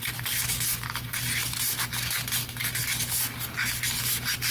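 Paper rustling and crinkling in short, irregular strokes as hands fold a scored strip of patterned paper into accordion pleats.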